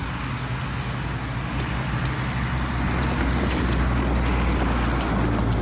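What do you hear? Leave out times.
Wheelchair rolling along a tarmac path: a steady low hum, with light ticking of grit under the wheels.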